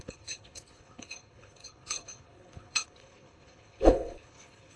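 A spoon clinking and scraping mustard paste out of a bowl into a wok of cooking hog plum pickle, with a faint sizzle, then one loud knock about four seconds in as the wooden spatula is taken up.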